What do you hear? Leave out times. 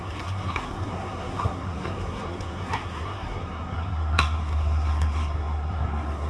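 A metal spoon clinking against a stainless steel pot as sugar is stirred into a simmering curry: a handful of sharp clicks.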